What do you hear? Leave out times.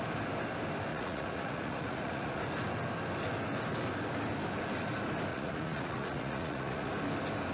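Tractor engine running steadily under load while a hydraulic boom-arm mower head cuts roadside grass: a loud, constant drone with a steady high whine over it.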